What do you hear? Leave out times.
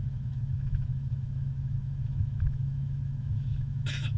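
Car driving slowly, heard from inside the cabin: a steady low rumble of engine and road noise, with a few brief knocks and rattles.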